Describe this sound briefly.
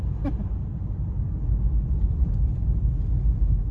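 Steady low rumble of road and engine noise heard inside a moving car's cabin.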